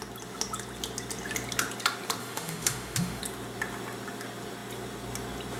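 Coconut milk poured from a small glass bottle into a plastic blender jug: a quiet pour with small drips and ticks, dying away about four seconds in.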